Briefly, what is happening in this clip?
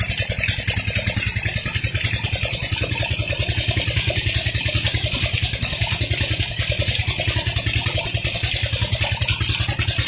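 Old stationary diesel engine running steadily, chugging at an even rate as it belt-drives a tube-well water pump. Water gushes from the pump's outlet pipe and splashes into a tank.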